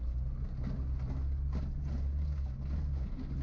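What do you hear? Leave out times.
Suzuki Jimny 4x4 driving on a rough track: a steady low engine drone with frequent knocks and rattles throughout.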